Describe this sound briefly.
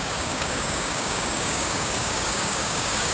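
Steady rushing of a rocky mountain stream.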